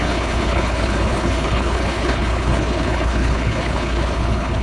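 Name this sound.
bell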